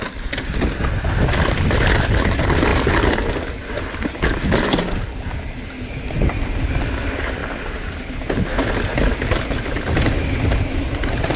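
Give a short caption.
Mountain bike riding downhill: tyres rolling and rattling over dirt and wooden boardwalk, with the bike's chain and parts clattering and a heavy rumble of wind on the microphone.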